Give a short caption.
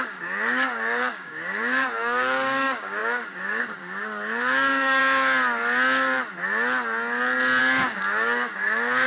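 Polaris Axys Pro RMK snowmobile's two-stroke engine pulling through deep powder.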